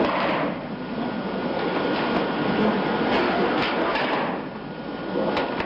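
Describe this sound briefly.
Thuds and slaps of aikido throws and breakfalls landing on the mat, several times, over a steady noisy hall hiss.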